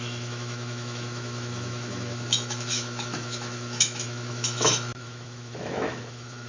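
The industrial sewing machine's motor hums steadily while the needle is stopped, and several sharp scissor snips cut the thread and binding about two and a half to five seconds in. A short rustle of vinyl being shifted follows.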